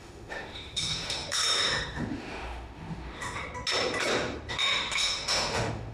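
Steel adjustable wrench clinking against a chrome shower mixer tap and its wall unions as it is fitted onto the nuts and turned: a series of sharp, ringing metallic clinks, the first about half a second in and most coming in quick succession in the second half.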